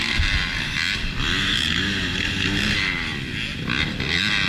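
Several dirt bike engines idling and blipping their throttles, their pitches rising and falling against each other, with a quick rising rev about four seconds in.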